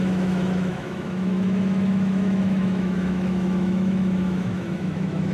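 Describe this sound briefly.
Case IH tractor's diesel engine running steadily at working speed, heard from inside the cab.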